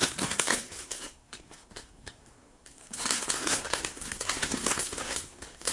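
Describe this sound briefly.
Clear plastic shrink-wrap film crinkling and crackling as hands peel it off a cardboard box.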